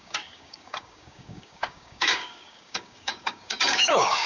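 Rear drum-brake hardware on a 1990 Ford Bronco being worked with a brake spring tool: scattered metallic clicks and taps, then a louder scraping rattle of metal for about a second near the end.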